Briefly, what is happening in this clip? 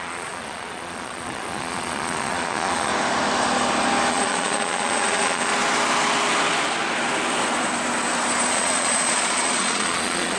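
Highway traffic passing close by: cars and heavy diesel trucks, with tyre and engine noise swelling and fading as each vehicle goes past.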